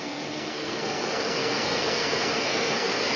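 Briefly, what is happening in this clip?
Philips Turbo Compact TC535 canister vacuum cleaner running steadily with a steady motor whine over rushing air.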